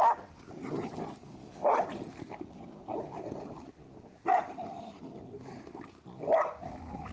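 Dogs barking while they play, four loud barks about two seconds apart with quieter growling between them.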